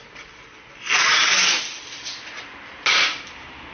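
Masking tape being pulled off its roll in two short rips, a half-second one about a second in and a sharper one about three seconds in, then a short knock near the end.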